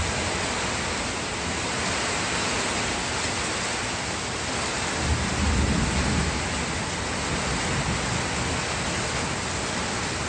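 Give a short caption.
Steady rain with rolling thunder.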